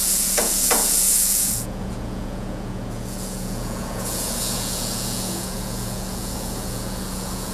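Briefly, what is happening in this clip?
Beef steak sizzling loudly on a hot grill.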